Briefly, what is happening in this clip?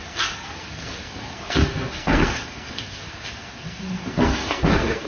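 Cardboard boxes of gas stoves being set down and pushed into a car's cargo area: a series of dull knocks and thuds, some with a short scrape.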